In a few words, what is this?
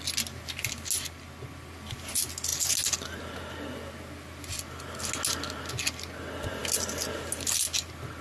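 coins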